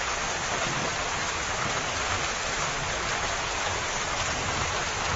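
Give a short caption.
Stove burner hissing steadily under an aluminium pan of oil.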